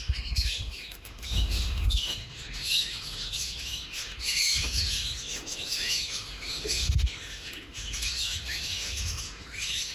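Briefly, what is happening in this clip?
Lovebirds chirping in short, high-pitched bursts while perched on a hand, eating seed.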